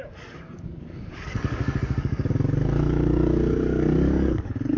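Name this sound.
dirt bike engine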